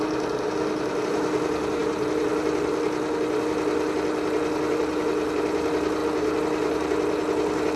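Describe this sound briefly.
Benchtop milling machine (Precision Matthews PM-727) running a roughing end mill through a slotting pass in the workpiece.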